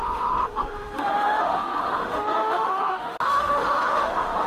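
A large flock of laying hens clucking and calling all at once: a dense, continuous chorus of many overlapping short calls.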